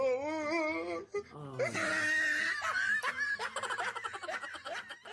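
A man laughing heartily, his voice wavering up and down in pitch, then breaking into a run of quick, pulsing laughs near the end.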